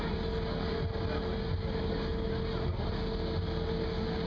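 Boat engine running, a steady low drone with a constant whine over it.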